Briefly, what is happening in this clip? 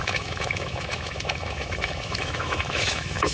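Chicken gravy cooking in a pot on the stove, with a crackly patter over a low steady rumble. Three sharp clicks stand out.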